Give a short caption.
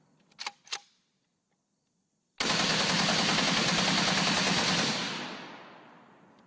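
Browning M1919 machine gun, rechambered for 7.62x54R and belt-fed from a Maxim 08/15 drum, firing two long bursts on full auto.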